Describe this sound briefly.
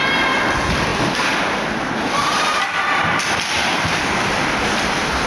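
Loud, steady crowd noise in an ice hockey arena: spectators cheering and yelling, with a few raised voices standing out above the din.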